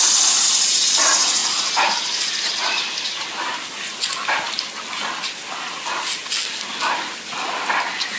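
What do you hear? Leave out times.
A dog quietly chewing and tugging on its leash: faint scattered clicks and rustles.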